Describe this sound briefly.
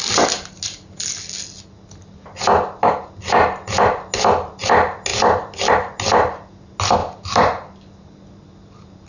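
Kitchen knife slicing through an onion onto a wooden cutting board.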